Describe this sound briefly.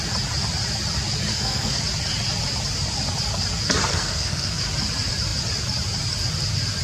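A steady high-pitched drone of forest insects over a low steady background rumble.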